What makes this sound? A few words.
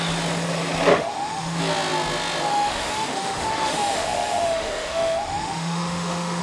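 bench buffer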